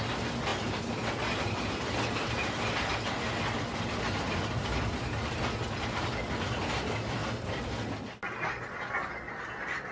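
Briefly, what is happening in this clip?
1948 electric mine locomotive running along the track: a steady loud rumble with the clatter of steel wheels on the rails.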